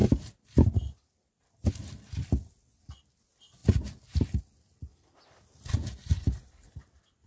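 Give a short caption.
A large round stone rolled back and forth on a flat stone slab, crushing dried pomegranate seeds.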